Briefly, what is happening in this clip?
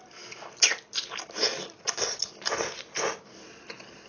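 Close-miked mukbang eating of a cheese pizza.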